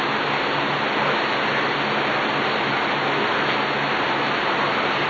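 A steady, even hiss with a faint low hum beneath it; no distinct events stand out.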